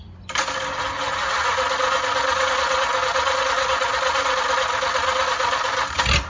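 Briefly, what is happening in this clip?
A 1952 Ford flathead V8 being started.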